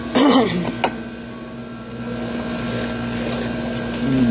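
Dining-table sounds: a brief voice about half a second in, a couple of sharp clicks of a utensil or dish against a plate, and a steady low hum underneath.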